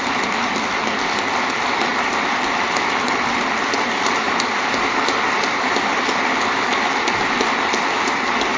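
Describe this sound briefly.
A large audience applauding, a steady dense patter of many hands clapping with no letup.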